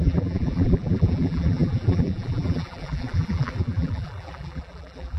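Wind buffeting the microphone in uneven gusts over small waves washing onto a stony shore; the gusts ease off about four seconds in.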